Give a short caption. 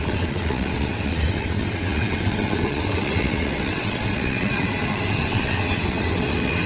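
Intermodal freight train's double-stack well cars rolling past at speed: a steady rumble and clatter of steel wheels on the rails, with faint high wheel squeal drifting in and out.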